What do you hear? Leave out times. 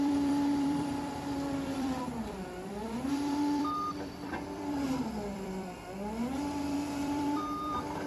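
Liebherr 746 crawler dozer working: a loud, steady machine whine that sags in pitch and climbs back again several times, with a reversing alarm beeping in short groups of one to three beeps at several points.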